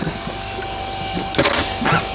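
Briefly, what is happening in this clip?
Electric fishing reel's motor whining steadily as it winds line up from deep water.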